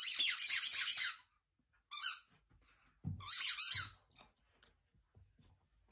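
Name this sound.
squeaky toy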